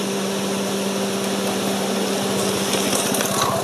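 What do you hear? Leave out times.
A steady low mechanical hum holding one pitch, like a motor running, over an even background noise.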